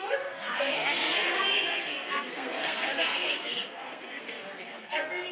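Many audience voices calling out answers at once, overlapping into chatter in a large hall.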